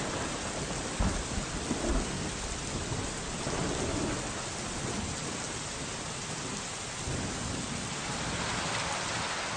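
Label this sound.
thunderstorm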